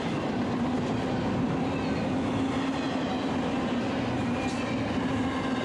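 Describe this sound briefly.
Freight cars of an intermodal container and trailer train rolling steadily past: a loud, even rumble of steel wheels on rail.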